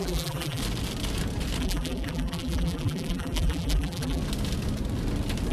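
Steady road and wind noise inside a moving car, with a constant crackle over it.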